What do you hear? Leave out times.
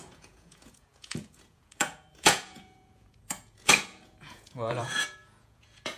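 Sharp metallic knocks and clinks of tools on a 196cc four-stroke kart engine's flywheel as it is worked off the crankshaft, about seven irregular strikes, some ringing briefly.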